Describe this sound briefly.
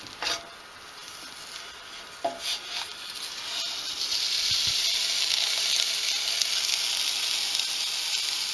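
Whole gilthead sea bream frying in a nonstick pan.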